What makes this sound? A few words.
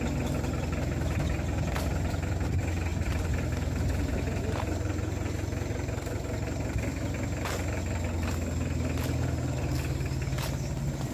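engine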